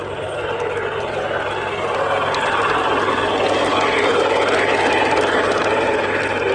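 LGB garden-scale model locomotives, a 2-4-0 and an 0-4-0 running double-headed with a freight train: a steady running noise of motors and wheels on the track that grows louder about halfway through as the train passes close.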